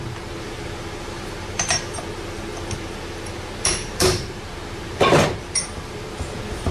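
A handful of short metal clinks and knocks from hands working a motorcycle rear shock absorber apart. The loudest is a brief scraping rattle about five seconds in. A steady low hum runs underneath.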